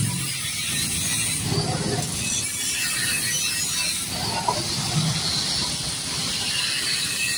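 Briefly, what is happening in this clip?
Metal silencer parts being handled and worked by hand: scattered metallic clicks and scrapes over a steady hiss.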